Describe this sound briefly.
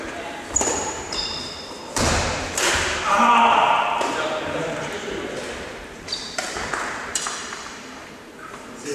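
Badminton rally: repeated sharp strikes of rackets on the shuttlecock and short high squeaks of court shoes on the wooden floor, echoing in a large sports hall, with players' voices.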